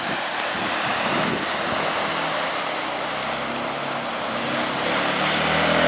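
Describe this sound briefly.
Car tyres swishing through slush and meltwater as vehicles drive past one after another.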